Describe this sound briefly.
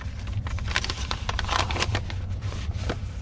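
Hands handling a bundle of embroidery floss on a white sheet: a run of rustles and sharp crinkles, over a steady low hum.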